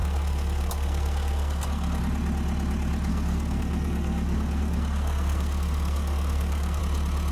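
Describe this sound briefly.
A click.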